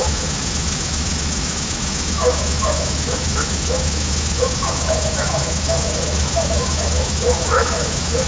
Soundscapes > Nature
summer night in willow plantation
Summer night in a willow plantation next to a wetland. Fogs, dogs, crickets, animals noises and road faraway.